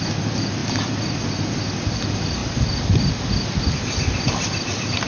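Insects chirping: a steady high trill under a lower chirp that pulses about three times a second. A few low rustles sound about three seconds in, and the sound cuts off abruptly near the end.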